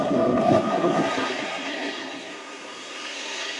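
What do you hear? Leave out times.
An SNCF double-deck electric multiple unit runs through the station at speed, its wheels rumbling on the rails under a whine that rises slowly in pitch.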